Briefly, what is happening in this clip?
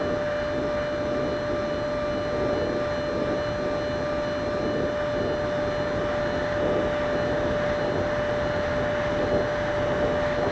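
Skyangel 50 mm electric ducted fan jet in flight: the fan whines at a steady pitch over a rush of air.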